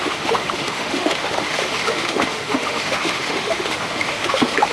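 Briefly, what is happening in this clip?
A brook flowing and babbling steadily, with a few brief louder splashes.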